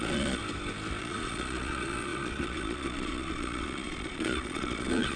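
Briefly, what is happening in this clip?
KTM 300 EXC two-stroke single-cylinder enduro engine being ridden off-road, revving up in short repeated bursts as the throttle is opened and closed, its pitch rising with each burst and dropping back between.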